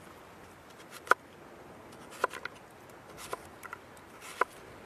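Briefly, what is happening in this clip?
Chef's knife cutting through a peeled onion on a wooden log-slice board: about a dozen sharp, irregularly spaced knocks of the blade on the wood, over a steady background hiss.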